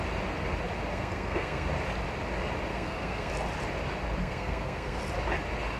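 Steady low outdoor rumble with a faint constant hum beneath it, and a few faint ticks.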